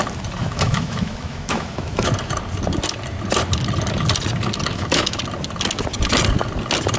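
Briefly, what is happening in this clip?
Wheeled pet cart rolling over pavement and the rails of a level crossing.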